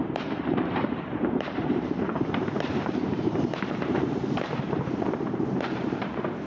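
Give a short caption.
Aerial fireworks going off without a break: many sharp bangs close together over a dense, continuous crackle.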